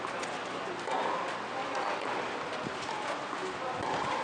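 Tennis ball struck back and forth in a singles rally on a clay court: several sharp racket pops spaced about one to two seconds apart, the loudest about three and a half seconds in.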